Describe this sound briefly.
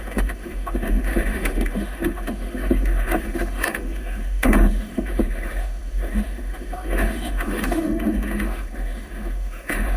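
Strong wind buffeting the microphone in a steady low rumble, with choppy water slapping against the boat's hull in irregular knocks and splashes.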